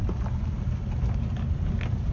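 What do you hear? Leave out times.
Pickup truck in four-wheel drive crawling over a rough gravel desert track, heard from inside the cab: a steady low rumble of engine and tyres with frequent clicks and rattles from stones and the cab.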